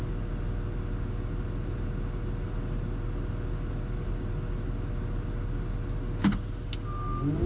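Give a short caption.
CAT loader's diesel engine running steadily, a constant drone with a held whine.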